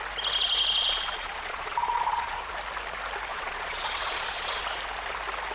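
Small birds singing over a steady rushing like a stream: a short high trill, a lower note, and faint high chirps here and there.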